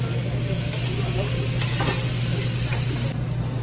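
Marinated meat sizzling on a tabletop Korean barbecue grill over a steady low hum, with a few light clicks of metal tongs. The sizzle drops away sharply a little over three seconds in.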